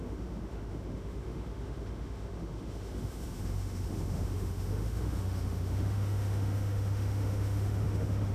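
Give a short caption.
Wind buffeting the microphone over the low rumble of a tuna longline fishing boat under way.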